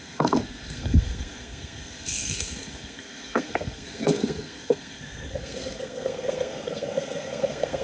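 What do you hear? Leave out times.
Metal scraping and clinking as the parts of a samovar are handled, with a few knocks and sharp clicks, and glass clinking as dried rose buds go into a glass teapot.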